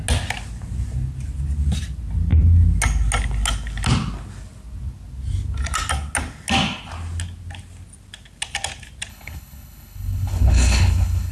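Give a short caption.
Handling noise from a Festool Domino XL DF 700 EQ joiner: irregular clicks and taps of its fence and adjustment levers, with a few louder knocks as the tool is moved and set down on the bench.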